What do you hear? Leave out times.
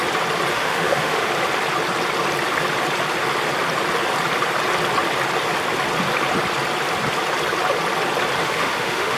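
Steady rushing of running water, like irrigation water flowing through rice-terrace channels.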